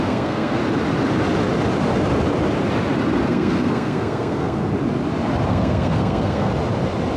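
Steady rushing of sea surf along the shore, with wind on the microphone.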